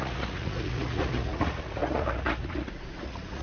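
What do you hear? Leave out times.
Toyota Land Cruiser troop carrier's engine running under load as it drives out of a shallow rocky stream and over loose stones close by, with water splashing and rocks knocking and crunching under the tyres.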